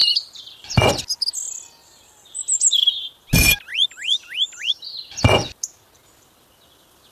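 Miniature clay bricks clinking sharply as they are set down, three clinks about two seconds apart, with birds chirping between them.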